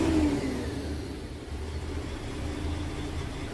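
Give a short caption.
DAF CF tipper's diesel engine revved in neutral, heard from the cab.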